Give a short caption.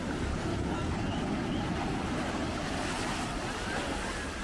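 Small waves washing up onto a sandy shore, with wind rumbling on the microphone.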